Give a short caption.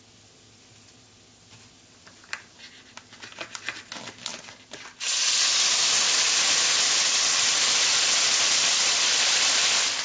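Panasonic microwave oven finishing its run.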